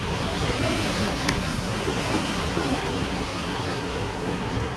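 Big sea waves breaking and churning over rocks: a loud, steady wash of surf, with wind rumbling on the microphone.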